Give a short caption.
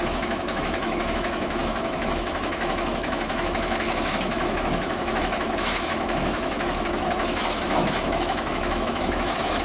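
Tractor engine running steadily while it drives a belt-powered chaff cutter through its rear wheel.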